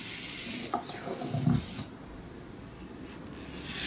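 A Tamiya Mini 4WD car's small electric motor and gears running with a high whir. A couple of knocks come about a second in, and the whir stops about two seconds in. It starts again near the end.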